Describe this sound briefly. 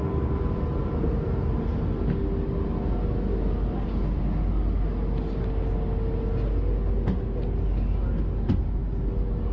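Renfe Class 450 double-deck electric commuter train standing at the platform: its onboard equipment hums steadily.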